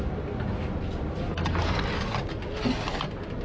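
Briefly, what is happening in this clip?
Busy street-food stall ambience: a steady low rumble with scattered sharp clicks and knocks of clattering utensils.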